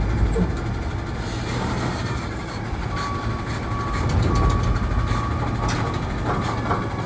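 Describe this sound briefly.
Garbage truck's diesel engine running steadily, with a reversing beeper sounding on and off and several loud hissing, noisy bursts.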